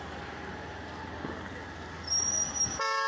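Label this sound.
car horn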